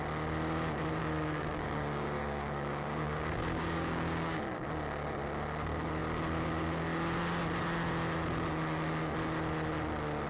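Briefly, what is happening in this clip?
BMW F800R motorcycle's 798 cc parallel-twin engine pulling away from a stop and accelerating through the gears.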